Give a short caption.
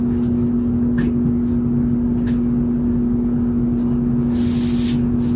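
A steady electrical-sounding hum fills the room, with a few faint clicks and knocks of an object being handled and set down on a shelf.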